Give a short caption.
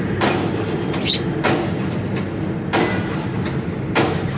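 Budgerigar chick cheeping as it begs and is fed.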